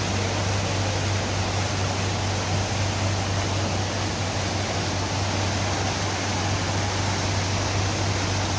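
Fountain jets splashing down into a pool: a steady rush of falling water, with a low steady hum beneath it.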